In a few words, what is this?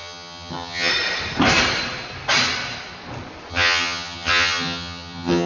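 floorboards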